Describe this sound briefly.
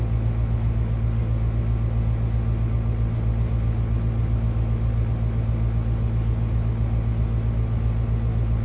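A steady low hum with an even hiss behind it, unchanging in pitch and level.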